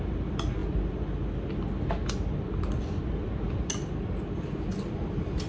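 A metal fork clinking lightly against a ceramic bowl as someone eats, a handful of scattered clicks, over a steady low background rumble.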